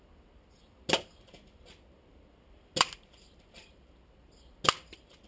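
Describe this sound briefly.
G&P M870 airsoft pump-action shotgun being fired.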